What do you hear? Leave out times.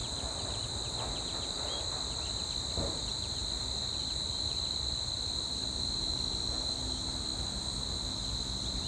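Insect chorus in a meadow, a steady high-pitched trill that never breaks, over a low rumble.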